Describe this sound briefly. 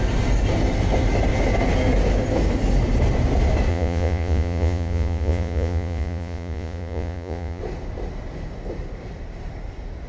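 Container cars of a double-stack intermodal freight train rolling past, with a low rumble and wheels clicking over the rail joints.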